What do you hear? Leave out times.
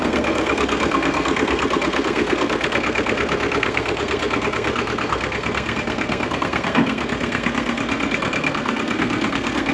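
Shibaura SD1840 tractor's diesel engine idling steadily, with an even beat of firing pulses.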